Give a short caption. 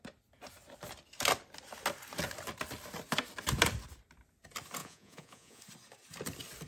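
Cardboard toy boxes and plastic blister packaging handled: irregular rustling, crinkling, tapping and knocks, with brief lulls.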